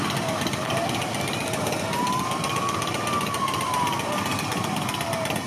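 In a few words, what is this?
police siren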